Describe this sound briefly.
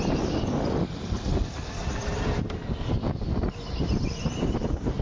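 Go-kart racing heard from the driver's helmet: steady rushing wind and running noise.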